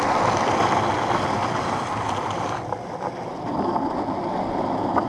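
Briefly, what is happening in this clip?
Soft urethane longboard wheels rolling over asphalt, a steady loud rolling noise mixed with wind on the board-mounted microphone.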